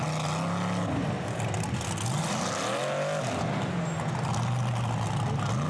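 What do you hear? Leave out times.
Mega truck's engine revving hard as the truck is driven over a dirt race course. The revs climb and drop several times as the driver works the throttle.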